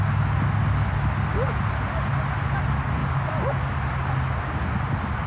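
A dog giving four short, high yips: two about two seconds apart, then two close together near the end, the last the loudest. A low steady hum underneath drops away about two-thirds of the way through.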